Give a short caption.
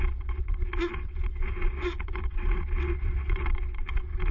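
Can-Am Renegade ATV engine running as the quad rides a gravel trail.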